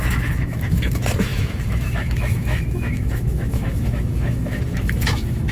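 An animal panting, with a couple of light knocks near the end.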